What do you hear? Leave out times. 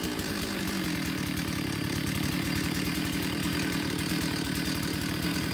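Stihl 066 Magnum 92cc two-stroke chainsaw engine held at steady high revs on the throttle.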